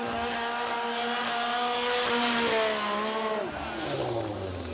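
Sport motorcycle engine held at steady high revs during a burnout, the spinning rear tyre adding a rushing squeal; about three and a half seconds in the revs drop away.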